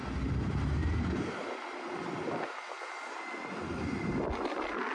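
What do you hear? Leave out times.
Wheel loader's diesel engine running as it drives across a gravel yard, a low rumble that swells and fades.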